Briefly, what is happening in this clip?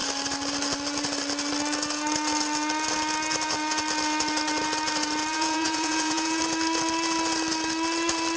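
Cuisinart DBM-8 Supreme Grind burr mill grinding coffee beans: a steady electric motor whine over a hiss of grinding.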